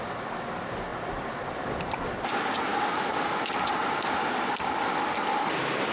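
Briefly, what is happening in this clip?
Low rumble of a car driving, heard from inside the cabin.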